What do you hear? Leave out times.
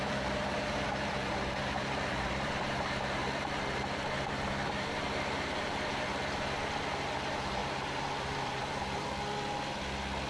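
Diesel engine of heavy earthmoving machinery running steadily at a constant speed.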